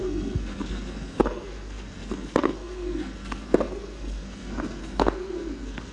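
Tennis rally on a clay court: six racket strikes on the ball, one about every second and a quarter. A short falling vocal grunt follows some of the shots.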